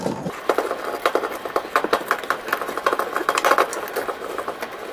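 Copper ground wires and a wire nut being pushed and folded by hand into a wall switch box: irregular scraping and light clicks, dying away in the last second.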